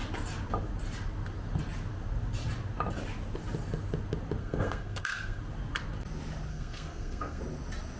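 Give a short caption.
Bakery work noise: irregular knocks and clicks from hand tools at the dough counter and the clay oven, over a steady low hum.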